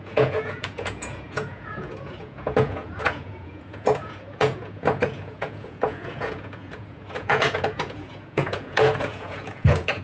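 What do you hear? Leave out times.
Irregular clicks and scratching of a pen tip working around a plastic stencil's circle cut-out, cutting a round hole in LED TV backlight reflector sheet.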